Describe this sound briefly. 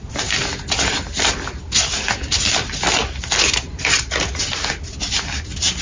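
Plastic piping bag crinkling irregularly as hands squeeze and push a thick lightweight-spackling 'frosting' down toward the tip.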